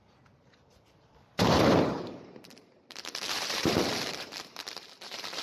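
A 3.5-inch Sony Fireworks 'Mela' aerial shell: one loud bang about one and a half seconds in, fading over a second, then from about three seconds a dense, rapid run of crackling reports with a dull thump among them as the shell breaks into many shots at once.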